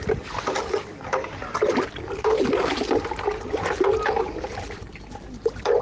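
Water splashing and trickling, broken by many irregular short knocks and clatters.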